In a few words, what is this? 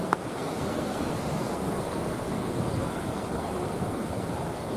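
wind noise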